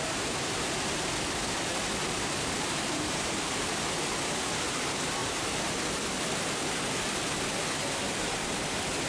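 The Manavgat waterfall: river water pouring over rock ledges and churning below, a steady, unbroken rush of water.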